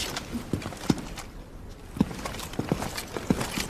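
Horses' hooves clopping slowly and unevenly at a walk, a handful of faint separate knocks.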